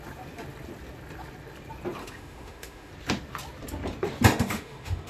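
Cooking utensils clicking and knocking: quiet for about three seconds, then a run of sharp clicks and knocks, the loudest about four seconds in.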